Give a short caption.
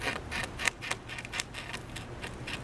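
Adult beaver gnawing through a thick poplar limb.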